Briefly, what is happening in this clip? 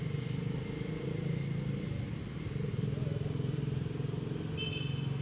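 A motor engine running steadily, a low even hum.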